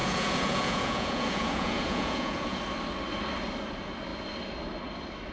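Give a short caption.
Boeing 747-400F's four turbofan engines at climb-out power: a loud rumble with a whine that drifts slightly lower in pitch.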